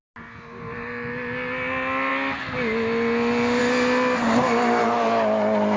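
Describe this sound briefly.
Rally hatchbacks, among them a Peugeot 206 and a Peugeot 106, driven hard past the microphone in three separate passes. Their engines rev up and drop back in pitch through gear changes and braking, with tyre squeal at times.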